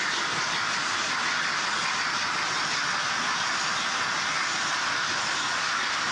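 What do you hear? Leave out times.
Märklin model trains running on the layout's metal track, a steady rolling whir and hiss that does not change.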